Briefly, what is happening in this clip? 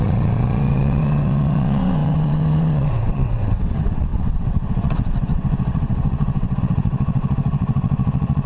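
Kawasaki Ninja 650's 649 cc parallel-twin engine under way.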